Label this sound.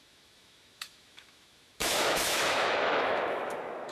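rifle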